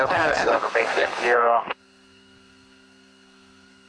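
A person speaking for about two seconds over a headset intercom feed, then near silence with a faint steady hum.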